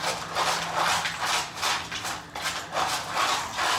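Cats eating canned wet food from small cans on a tile floor: irregular soft clicks and smacks of chewing and licking, several a second.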